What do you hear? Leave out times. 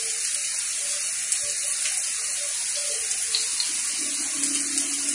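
Potato pancakes frying in shallow oil in a skillet: a steady sizzling hiss with scattered small pops.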